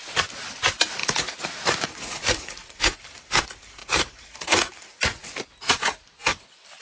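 A series of sharp knocks, about two a second and uneven, the loudest about three seconds in.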